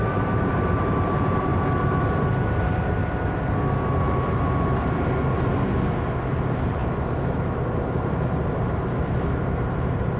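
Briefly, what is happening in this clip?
Cabin sound of a 2011 New Flyer D60LFR articulated bus cruising on the freeway: the steady low drone of its Cummins ISL9 inline-six diesel mixed with road and tyre noise, with faint whining tones above it and a few light clicks.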